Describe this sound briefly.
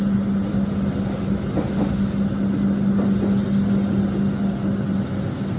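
Steady running noise inside a moving passenger train carriage, under a constant hum.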